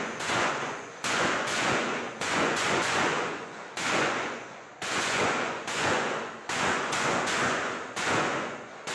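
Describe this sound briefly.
Strings of petasan firecrackers going off in rapid, continuous runs of sharp bangs.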